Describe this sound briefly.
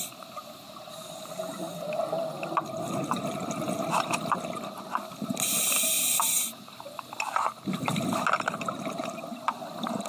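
Scuba diver breathing through a regulator underwater.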